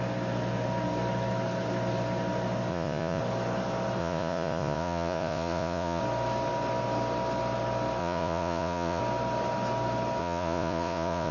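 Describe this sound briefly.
LG Direct Drive front-loading washing machine giving a steady whine.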